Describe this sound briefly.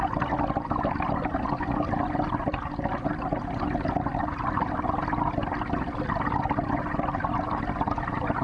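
Water in a 55-gallon aquarium: a steady rushing, churning sound of moving water.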